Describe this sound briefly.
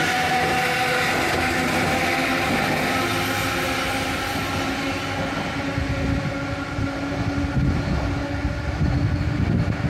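Randen tram car Mobo 27 passing close by on street-level track.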